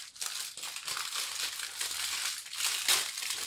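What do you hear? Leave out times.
Clear plastic packaging crinkling and rustling as it is handled and pulled off a penny skateboard.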